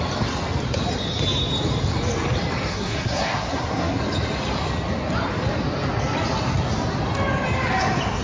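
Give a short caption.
A basketball bouncing on an indoor hardwood-style court, with overlapping voices of players and spectators echoing in a large hall. A few short high tones cut through now and then.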